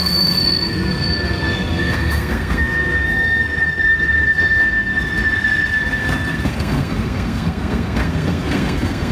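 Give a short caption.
Freight cars of a mixed train rolling past over a grade crossing, a steady rumble and rattle of steel wheels on rail.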